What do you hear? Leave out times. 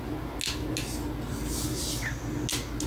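A few short, sharp clicks and light handling noise from hands working hair into rollers and clips.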